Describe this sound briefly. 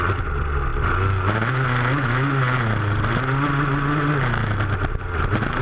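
Dirt bike engine being ridden hard across a stubble field, its pitch climbing under throttle and dropping away again over and over as the rider accelerates, shifts and backs off.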